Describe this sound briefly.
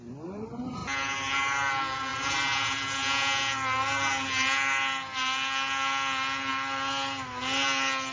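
Snowmobile engines revving hard across a series of short crash clips, the pitch rising and falling sharply with abrupt cuts.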